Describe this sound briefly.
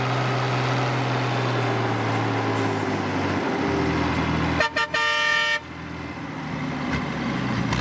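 Fiat 850 tractor's diesel engine running under load: its pitch climbs as it picks up speed, holds steady.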